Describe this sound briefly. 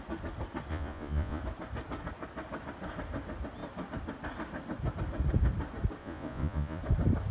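Vale of Rheidol Railway No 7, a narrow-gauge 2-6-2 tank steam locomotive, working hard up the climb to Devil's Bridge: a rapid, steady beat of exhaust chuffs heard across the valley over a low rumble.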